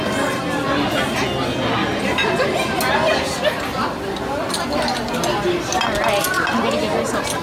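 Crowded-restaurant chatter from many voices, with clinks of dishes and metal serving utensils; a quick run of sharp clinks comes about three quarters of the way through.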